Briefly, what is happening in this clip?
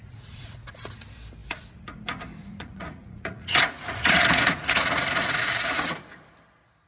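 Hand ratchet clicking and metal tool clinking against exhaust bolts as the header is unbolted from the downpipe on a Mazda Miata, in irregular strokes.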